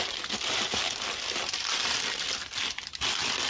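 Crumpled newspaper packing rustling and crinkling as gloved hands dig through it to unwrap a dish, with a short lull about two and a half seconds in.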